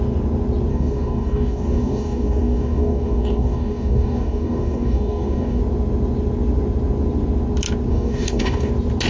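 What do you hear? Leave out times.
Steady electrical hum with scattered faint crackling ticks while a wire splice is soldered with a pistol-grip soldering gun, and a few sharper clicks.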